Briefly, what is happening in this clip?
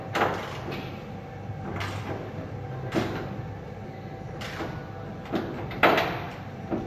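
A run of sharp knocks and clanks, about ten in all.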